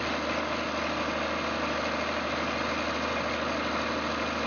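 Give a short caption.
Small auger dredger's engine running steadily.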